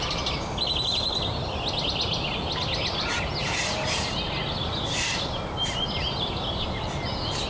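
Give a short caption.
Kitchen cooking sounds from a steel pot on the stove.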